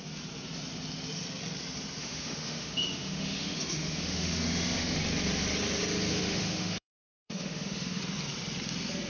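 Motorcycle engines running past on the road, a steady low hum that grows louder to its peak about two-thirds of the way through. The sound cuts out completely for about half a second, then the engine hum resumes more softly.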